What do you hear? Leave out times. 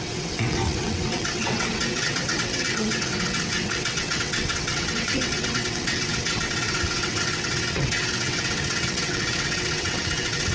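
Pork frying without oil in a covered Salad Master stainless steel pan.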